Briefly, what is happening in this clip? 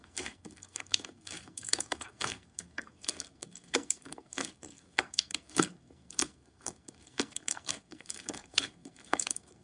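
Soft slime mixed with small foam beads being kneaded, pulled and pressed by hand, giving a dense, irregular run of sharp crackling clicks.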